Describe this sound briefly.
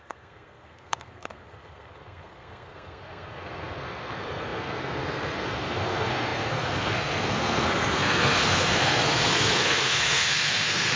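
Boeing 737-900ER's CFM56-7B turbofan engines on the landing rollout.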